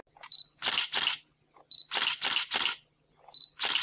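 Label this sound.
clicks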